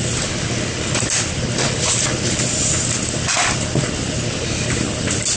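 A steady low hum with a handful of short, faint knocks and rustles; the clearest knock comes a little before the middle.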